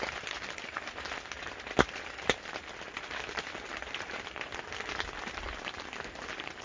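Rain pattering steadily on the fabric roof of a pop-up ice-fishing hub shelter, heard from inside, with two sharper taps about two seconds in.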